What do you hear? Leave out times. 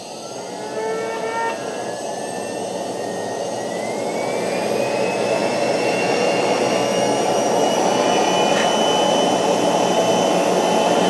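Homemade jet engine spinning up: a whine climbs steadily in pitch as the compressor and turbine gain speed, over a rushing roar that grows louder throughout.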